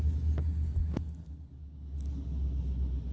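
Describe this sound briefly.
KCS diesel freight locomotives passing, with a steady low rumble from their engines.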